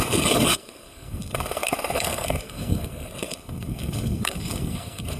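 Footsteps crunching through dry leaf litter, with brush and branches scraping past. There are a few sharp cracks, the loudest nearly four and a half seconds in.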